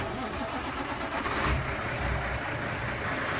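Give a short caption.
Highway traffic: truck and car engines running.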